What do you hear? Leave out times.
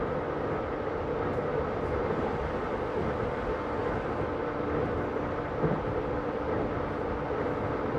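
JR East E131-600 series electric train heard from inside the motor car while running.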